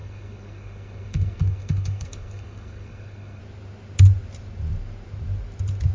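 Computer keyboard keystrokes as a passphrase is typed for an SSH key: a few light key taps, then one much louder key press about four seconds in, over a low steady hum.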